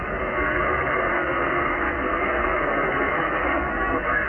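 Hiss and band noise from a Yaesu FTdx10 transceiver in upper-sideband mode as its dial is tuned across the 10-metre amateur band. The hiss is steady and stops sharply above about 3 kHz, the width of the sideband filter. Near the end a brief tone glides past as a signal is tuned through.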